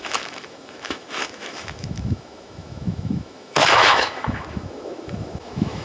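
A single shot from a .45-70 Marlin Guide Gun lever-action rifle, nearly four seconds in: one sharp, loud report that dies away within about half a second. Faint clicks and low thumps come before it.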